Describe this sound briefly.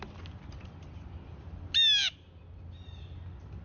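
Wild birds calling.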